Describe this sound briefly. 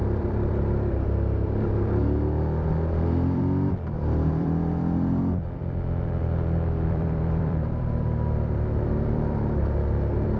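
Yamaha MT-07's 689 cc parallel-twin engine and exhaust under way: the pitch climbs as it accelerates and drops sharply at each gear change, several times, with steadier cruising in between.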